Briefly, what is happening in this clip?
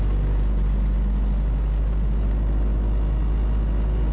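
A 1932 Ford Model B's four-cylinder engine is heard from inside the cabin while the car drives along.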